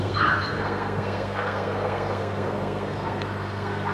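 A crow cawing, the clearest call about half a second in with fainter calls later, over a steady low hum and hiss.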